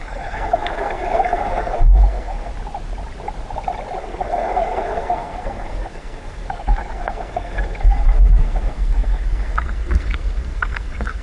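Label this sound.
water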